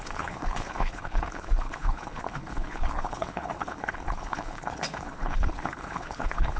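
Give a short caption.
Red chili birria broth boiling in a pan, a steady bubbling crackle with occasional low bumps.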